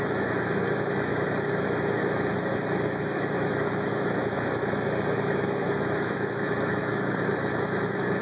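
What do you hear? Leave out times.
Steady machine drone with one constant mid-pitched tone, unchanging throughout.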